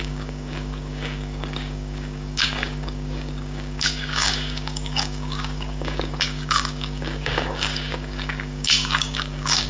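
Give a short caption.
Crispy, syrupy jalebi being bitten and chewed close to the microphone: irregular sharp crunches with softer chewing between them, over a faint steady hum.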